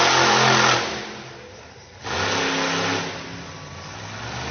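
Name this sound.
monster truck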